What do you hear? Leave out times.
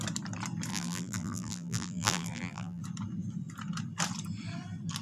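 Irregular clicks, knocks and rustles of a handheld phone being handled and moved about, over a steady low hum.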